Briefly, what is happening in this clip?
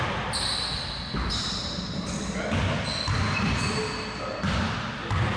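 Basketballs bouncing on a hardwood gym floor.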